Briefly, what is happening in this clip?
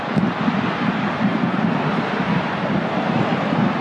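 Stadium crowd noise from a football match: a steady din from the stands with a regular low pulse, with no single event standing out.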